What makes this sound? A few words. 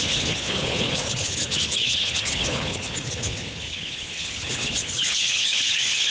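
budgerigar flock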